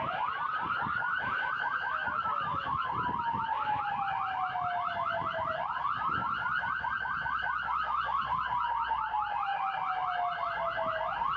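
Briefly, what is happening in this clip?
Fire engine siren heard from inside the cab while responding.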